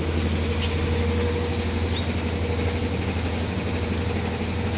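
A steady low hum with a faint steady higher tone over it, and a couple of faint short chirps about one and two seconds in.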